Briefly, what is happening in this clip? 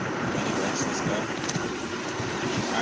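Wind and road noise from riding an electric scooter, with scattered bumps and knocks.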